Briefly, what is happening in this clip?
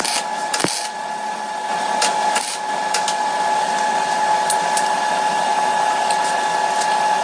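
MIG welder working on a rusted steel wheel arch: a steady buzzing crackle over a constant high hum.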